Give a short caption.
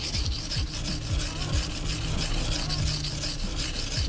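A Nishida kurouchi petty knife's blade scraping back and forth on a wet whetstone in quick repeated strokes: steel being ground off to remove a chip from the edge.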